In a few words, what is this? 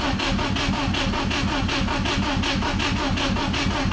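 car engine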